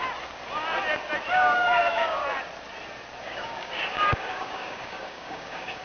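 A man's voice shouting with long drawn-out notes over faint arena crowd noise on an old optical soundtrack, with a single low thump a little past halfway.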